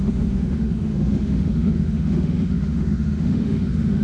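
Onboard ATV engine running steadily as the quad rolls along a dirt trail at an even pitch.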